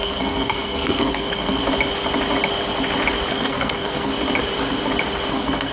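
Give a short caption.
Small Ross-yoke Stirling engine running steadily.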